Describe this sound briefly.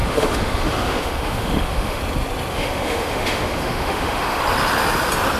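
Honda CG 160 Fan motorcycle being ridden at low speed.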